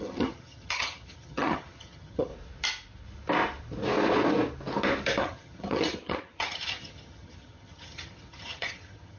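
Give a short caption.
Metal quick-release bar clamps and wooden jig pieces being handled on a workbench: an irregular run of clacks and knocks as a clamp is released and set down and the hinged wooden arms are moved and folded together.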